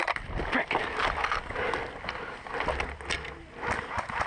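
Dry brush branches scraping, rustling and snapping against a player and his gear as he pushes through the shrubs: irregular sharp cracks and clicks, loudest just after the start.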